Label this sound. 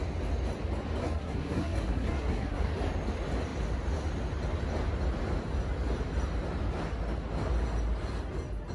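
subway train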